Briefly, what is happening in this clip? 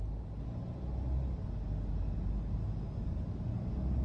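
Car driving on city streets, heard from inside the cabin.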